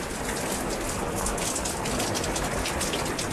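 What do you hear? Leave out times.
Steady rain falling on a grassy field and tree foliage: a dense, even hiss dotted with many separate drop ticks.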